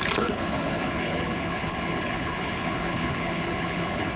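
A sharp click from the Double Bell Glock 17 gas blowback airsoft pistol being handled, just after a couple of lighter clicks, about half a second in. A steady low hum stays under it throughout.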